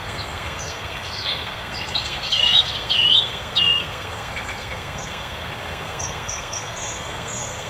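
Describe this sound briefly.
Small songbirds calling over a steady hiss of background noise.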